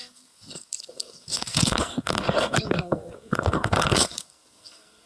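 Handling noise: the camera's microphone rubbing and knocking against clothing, two loud stretches of rustling and scraping about one and a half seconds in and again near four seconds.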